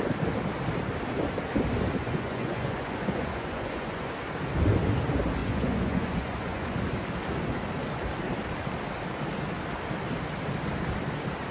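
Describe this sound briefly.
Heavy rain pouring steadily, with thunder rumbling low several times.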